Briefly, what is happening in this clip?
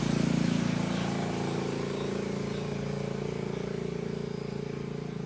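A motor vehicle's engine passing by.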